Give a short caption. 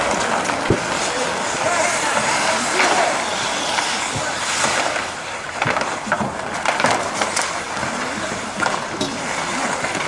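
Sounds of an outdoor ice hockey game.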